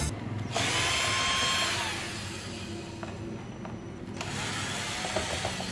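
Cordless drill-driver backing screws out of the base of an electric fan, its motor running twice: about half a second in, winding down in pitch as it stops, and again past the middle.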